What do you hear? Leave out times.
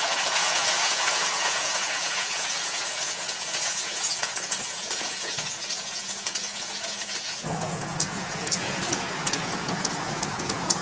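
Beaten egg with chopped spring onion frying in hot oil in a wok: a loud, even sizzle that slowly dies down.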